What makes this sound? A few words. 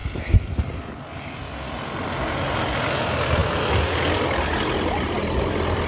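SUV engine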